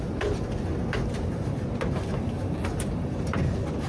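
Footsteps climbing steps up to a loft: a run of light knocks about one every three-quarters of a second, with a louder one near the end.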